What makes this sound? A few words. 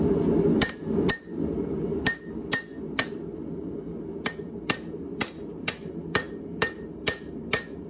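hammer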